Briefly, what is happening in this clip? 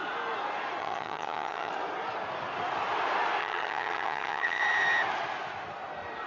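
Stadium crowd noise swelling as a tackle goes in.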